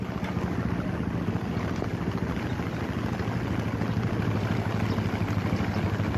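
Steady low hum of road traffic engines with a single sharp click about one and a half seconds in.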